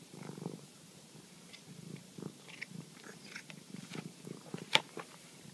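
Domestic cat purring low and unevenly close to the microphone while it mouths and chews a freshly caught mouse, with small wet clicks and crunches; a single sharp click about four and a half seconds in is the loudest sound.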